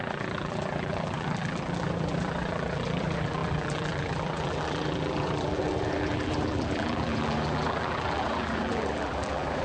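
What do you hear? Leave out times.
Helicopter carrying a slung water bucket flying in: steady rotor and engine noise with a low hum.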